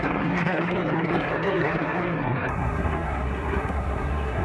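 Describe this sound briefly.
Airbus A350's Rolls-Royce Trent XWB turbofans at take-off power: a loud, deep steady rumble.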